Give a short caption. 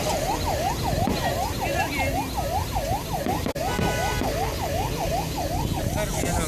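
Siren in a fast yelp.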